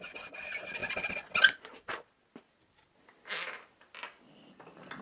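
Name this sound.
bandsaw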